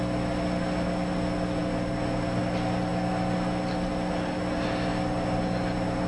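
Steady electrical mains hum: several low steady tones under a faint hiss, holding an even level.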